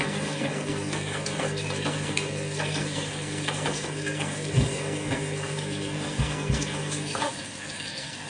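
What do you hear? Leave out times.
Front-loading washing machine tumbling a wet, out-of-balance load: steady motor hum with water sloshing and a few dull thuds as the heavy towels drop in the drum.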